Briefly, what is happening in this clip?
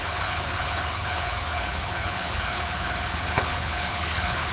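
N gauge model trains running on the layout: a steady rumble and hiss of wheels rolling on the track.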